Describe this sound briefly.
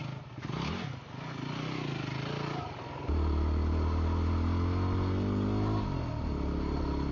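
Dual-sport motorcycle engine running as the bike is ridden along a dirt trail.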